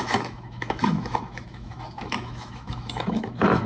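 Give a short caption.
A small cardboard box being handled and opened by hand: scattered taps, scrapes and rustles of card.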